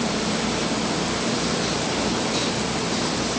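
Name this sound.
machinery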